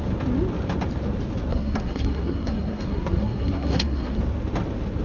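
Eating sounds: plastic spoons scraping and tapping in paper dessert boxes and a paper wrapper being handled, heard as scattered small clicks with a louder one about four seconds in. Under them runs the steady low rumble of a car interior.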